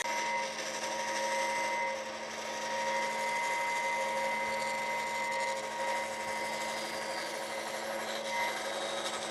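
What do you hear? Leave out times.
Bandsaw running with a steady hum and whine, its blade cutting a curve through a glued-up wooden block. The cutting hiss rises and falls as the curve is followed.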